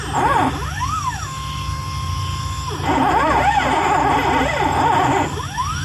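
Stepper motors of a CNC pen plotter whining as they drive the pen across the board. The pitch rises and falls with each move: a long arching whine, then a steady whine, then a busy flurry of short rising and falling whines in the middle, and another arching whine near the end. A low steady hum runs underneath.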